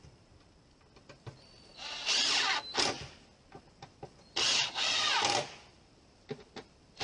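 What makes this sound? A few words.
cordless drill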